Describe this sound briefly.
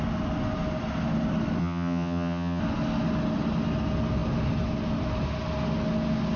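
A John Deere 9670 STS combine harvesting soybeans alongside a tractor and grain cart, unloading into the cart on the go.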